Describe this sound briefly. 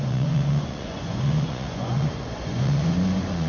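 A car drives through deep floodwater, its engine running under the rush and splash of water.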